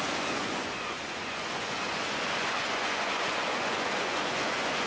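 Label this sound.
surf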